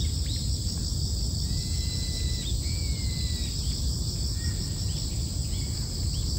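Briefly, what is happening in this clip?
Chorus of autumn crickets singing steadily in a high, finely pulsing trill, over a low steady rumble.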